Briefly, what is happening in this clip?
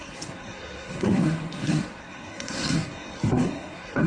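Household containers being picked up and set down on a table: a series of about six knocks and clatters.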